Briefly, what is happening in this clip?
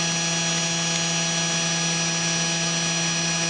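Makino S56 machining center spindle running free at 12,000 RPM with a steady high whine.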